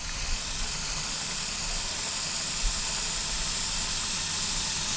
Water spray gun 2
Water gun garden hose